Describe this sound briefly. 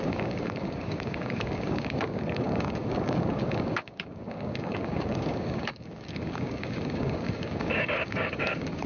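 Hail and rain pelting a car, heard from inside the cabin: a dense, irregular clatter of sharp knocks on the roof and windshield over a steady rush of rain and wind.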